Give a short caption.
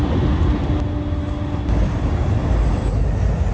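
City street traffic: a steady, loud low rumble of passing vehicles.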